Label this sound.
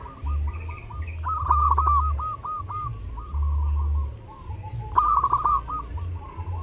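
zebra dove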